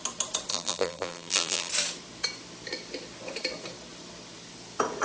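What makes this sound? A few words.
measuring spoon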